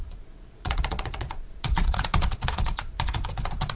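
Typing on a computer keyboard: quick runs of keystrokes with a short pause about half a second in.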